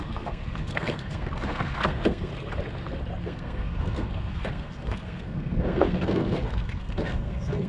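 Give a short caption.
Water slapping against a small boat's hull while wind buffets the microphone with a steady low rumble, with scattered short knocks throughout.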